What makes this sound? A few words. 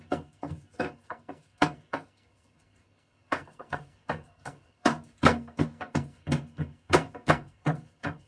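dough pressing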